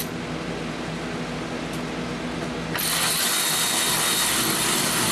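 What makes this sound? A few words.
power tool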